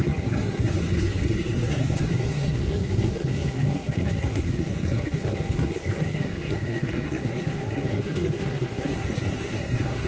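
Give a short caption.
Ex-JR 205 series electric commuter train running past close by.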